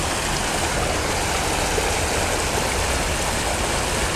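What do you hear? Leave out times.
River water rushing steadily over the edge of a concrete crossing and spilling into the pool below.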